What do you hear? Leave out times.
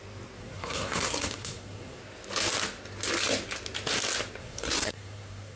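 Plastic food packets rustling and crinkling as a hand handles them, in about five short bursts.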